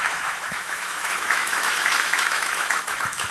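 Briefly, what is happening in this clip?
Audience applauding.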